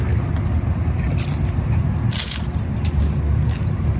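A steady low background rumble, with two brief scraping noises, one about one and a half seconds in and a louder one near two and a half seconds.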